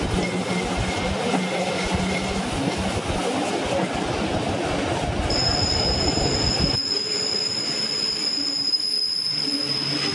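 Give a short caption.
Bernina Railway train running, heard from a coach window: continuous rumble of wheels on rail.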